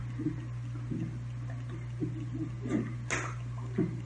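A steady low hum with a few faint soft knocks, and one sharp click about three seconds in.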